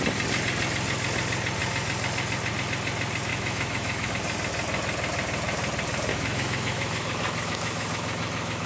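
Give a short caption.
JCB micro digger's diesel engine running steadily while the hydraulics curl the bucket to try its fit.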